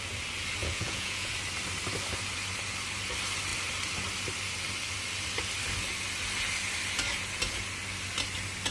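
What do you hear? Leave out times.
Capcay of vegetables and shrimp sizzling as it is stir-fried in a pan.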